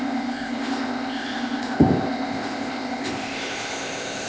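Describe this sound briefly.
Press brake running with a steady hum while a thick steel plate is set on its die, with metal knocks and clanks as the plate is placed.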